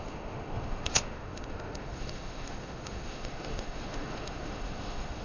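Spinning reel being worked after a cast: one sharp click about half a second in, then the handle cranked with faint quick ticking from the reel, over a low steady wash of shallow surf water and wind.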